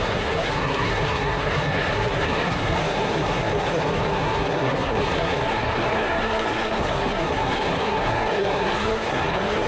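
Rear-mounted Scania DC9 9.3-litre inline five-cylinder turbo diesel of a Scania K280UB city bus, running steadily under way, heard from inside the passenger cabin with a steady whine over the engine note.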